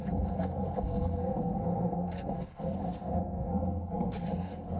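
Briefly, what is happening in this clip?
Canoe paddling.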